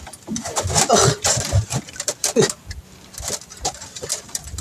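A man's short low grunts amid faint knocks and rustles while he fights a hooked fish and hauls it in by hand line.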